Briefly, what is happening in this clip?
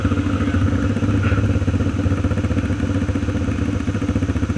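Dirt bike engines idling steadily, with no revving, and a few brief thumps.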